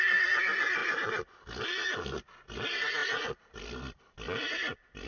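A pony neighing: one long whinny of nearly two seconds, then five shorter calls in a row with brief gaps between them.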